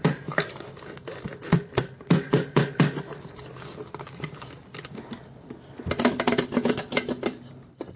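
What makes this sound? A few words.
dust bin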